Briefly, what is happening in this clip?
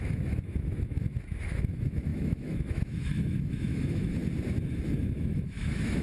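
Wind rushing over a helmet camera's microphone as a mountain bike descends fast, with its tyres rolling and crunching over loose rocky gravel.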